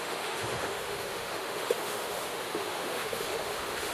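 Steady rush of fast, choppy river water around a canoe heading into rapids, with one light knock about two seconds in.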